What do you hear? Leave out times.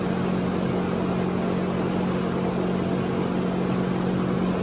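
Steady machine hum with a strong low tone, unchanging throughout, like a motor running continuously.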